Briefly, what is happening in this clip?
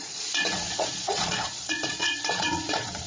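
Chopped onion sizzling in hot butter and garlic in a metal pan, stirred with a metal spoon that clicks and scrapes against the pan.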